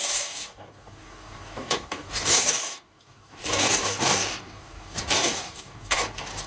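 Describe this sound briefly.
Stainless steel pieces being handled and moved about on a metal work surface.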